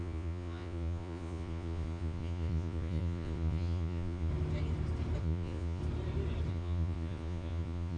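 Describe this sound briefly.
Volvo Ailsa double-decker bus's front-mounted turbocharged six-cylinder diesel engine under way, heard from inside the lower deck.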